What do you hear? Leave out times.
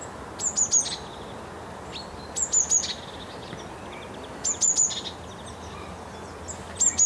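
A small bird calling, faint and high-pitched.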